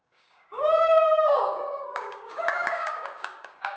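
Silence, then a high-pitched vocal cheer held briefly and falling off about a second in, followed from about two seconds in by scattered hand clapping mixed with voices.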